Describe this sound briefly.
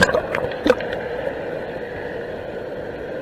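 Water splashing against a cased GoPro as it plunges into a pool.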